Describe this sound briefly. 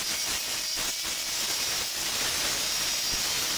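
Angle grinder with a cutting disc, guided along a rail, cutting through thin galvanized sheet steel. It makes a steady hissing grind with a high whine on top.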